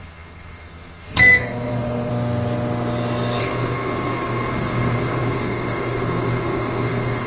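Microwave oven running: a steady hiss, then a sharp click about one and a half seconds in, after which a loud, steady electrical hum sets in and holds.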